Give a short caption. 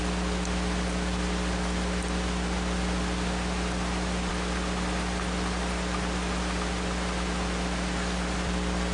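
Steady hiss with an electrical hum, and a few faint, scattered clicks of a small screwdriver fitting screws into a laptop's board.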